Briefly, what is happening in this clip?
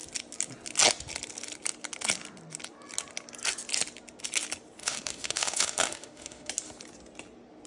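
A foil Pokémon booster pack crinkling and tearing open in the hands.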